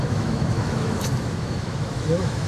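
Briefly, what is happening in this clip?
Steady low rumble of a car being driven, heard from inside the cabin: engine and tyre noise at a constant level.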